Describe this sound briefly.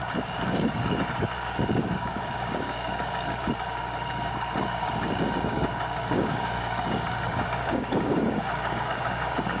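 Half-track farm tractor's diesel engine running steadily under load as its rear rotavator tills dry soil, with a thin steady whine and an uneven churning beneath the engine note.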